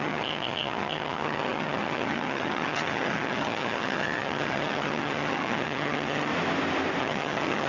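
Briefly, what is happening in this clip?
Busy road traffic: a steady din of passing engines and tyre noise.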